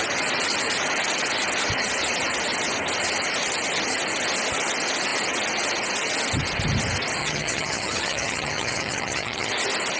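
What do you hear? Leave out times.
Very heavy rain pouring steadily onto clay roof tiles, a dense even hiss of rain and runoff.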